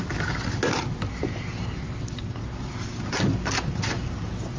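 Hand handling of tools and parts at a workbench: a sharp click a little under a second in, then a duller knock and another click about three and a half seconds in, over a faint low steady hum.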